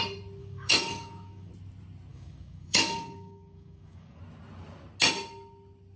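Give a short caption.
Hammer blows on the rusty iron belt pulley of a vintage air compressor.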